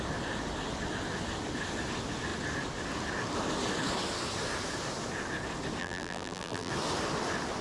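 Sea surf breaking and washing up a sandy beach, a loud, steady rushing noise.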